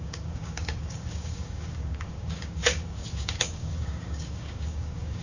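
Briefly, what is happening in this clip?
An eyeshadow palette and its packaging being handled and opened.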